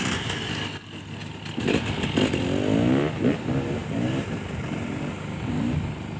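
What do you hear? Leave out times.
Off-road enduro motorcycle engine revving.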